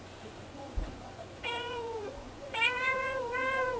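Calico cat meowing in long, drawn-out, talk-like calls: one, then two more run together; a short soft knock about a second in.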